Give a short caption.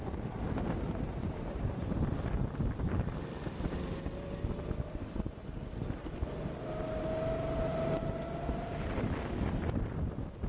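Go-kart engine running hard, heard from on board.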